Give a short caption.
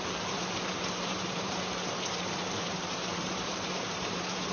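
Steady rain with a continuous low tone held underneath it, a frequency track mixed in for headphone listening. A few individual drops tick out slightly above the constant patter.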